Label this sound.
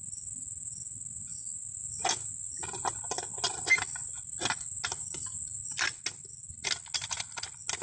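sickle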